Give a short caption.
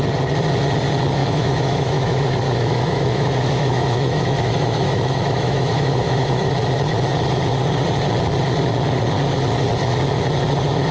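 Waste oil burner running steadily: its blower fan and oil flame make an even, unbroken noise with a strong low hum.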